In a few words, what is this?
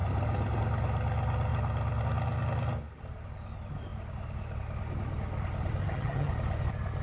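diesel engine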